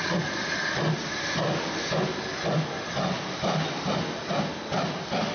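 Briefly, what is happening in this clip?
LMS Ivatt 2MT 2-6-2 tank engine No.41312 pulling away with a train.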